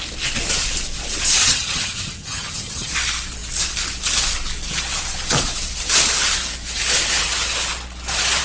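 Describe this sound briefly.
Tissue paper crinkling and rustling in irregular bursts as it is unwrapped by hand from a plastic-slabbed trading card.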